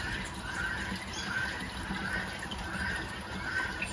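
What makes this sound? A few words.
birds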